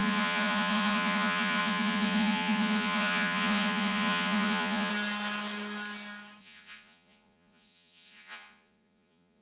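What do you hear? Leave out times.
Hilti WFO 280 orbital sander clamped upside down in a vise, running at a steady pitch while a knife's wooden handle is pressed to its fine-grit sanding pad.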